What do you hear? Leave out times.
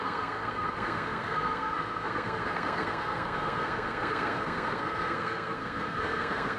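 Motorcycle riding at steady speed in traffic, engine and wind noise on the bike-mounted camera's microphone with a steady whine.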